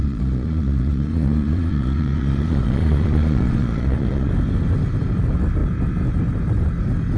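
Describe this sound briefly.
Enduro motorcycle engine running on the move with wind rush.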